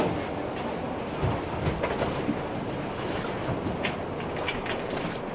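Tram running along its track, heard from inside the car: a steady rumble with scattered, irregularly spaced clicks and knocks.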